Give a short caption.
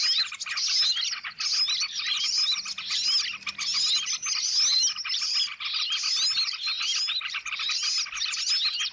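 A dense, continuous chorus of many small birds chirping and twittering rapidly, from a bird-luring (pikat) recording meant to draw small birds such as bulbuls in.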